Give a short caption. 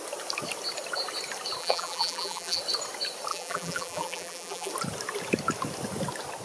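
Shallow water of a small river trickling and gurgling past an edge of ice, with many small plinks and splashes.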